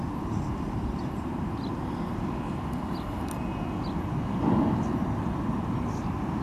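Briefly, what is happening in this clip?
Steady low rumble of harbour ambience.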